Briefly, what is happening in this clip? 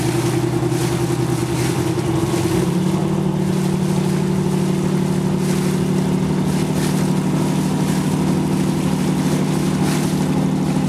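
Boat engine running steadily close by.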